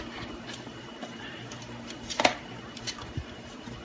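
Plastic cover of an ultrasonic essential oil diffuser being handled on its base, with a sharp click at the start and another about halfway through as it locks into place.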